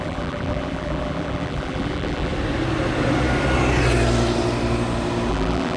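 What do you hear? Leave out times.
Street traffic going past.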